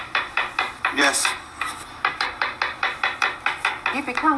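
Knife chopping quickly on a cutting board, even strokes about five a second.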